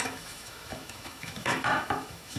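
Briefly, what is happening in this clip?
Handling noise: a few sharp clicks and knocks as a 48 mm stepper motor is set into place against a 3D printer's frame.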